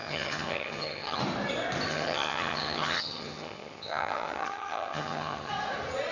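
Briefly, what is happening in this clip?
Basketball bouncing on a hardwood gym floor during play, with many short high sneaker squeaks and voices calling out, echoing in the large hall.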